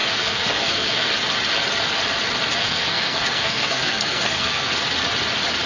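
Steady outdoor background hiss with a few faint ticks.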